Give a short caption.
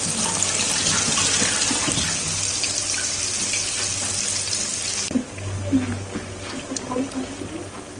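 Spoonfuls of gram-flour (besan) pakora batter sizzling in hot frying oil.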